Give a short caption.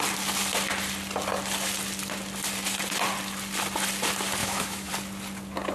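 Plastic bubble wrap crinkling and crackling in irregular bursts as it is handled and peeled off a small box, with a few soft thumps.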